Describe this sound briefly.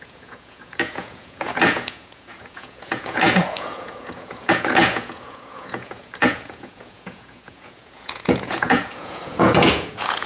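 Hands working insulated wires and plastic twist-on wire connectors inside a plastic electrical box.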